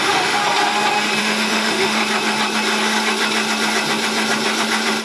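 Electric blender running steadily, blending a banana, protein powder, dry fruit and milk shake, with a constant motor hum; it drops slightly in level near the end.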